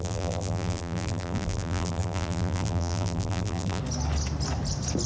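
Hoofbeats of a ridden horse moving on a circle, an irregular run of soft footfalls over a low steady rumble, with a short burst of high-pitched chirping near the end.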